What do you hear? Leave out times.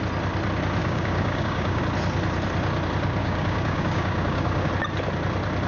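Fire engine's diesel running steadily at high revs while pumping water to the hose lines.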